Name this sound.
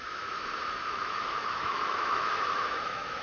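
breathing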